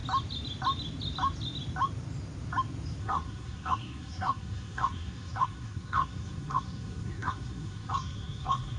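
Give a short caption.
White-breasted waterhen calling.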